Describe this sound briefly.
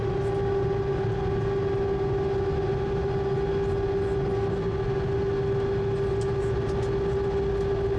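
Cabin noise of an Airbus A330 rolling out after landing: a loud steady engine hum with one strong steady tone over a low rumble.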